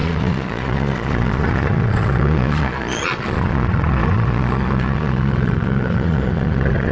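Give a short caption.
Diesel tour-bus engines pulling away and passing close by, their pitch rising and falling as they accelerate.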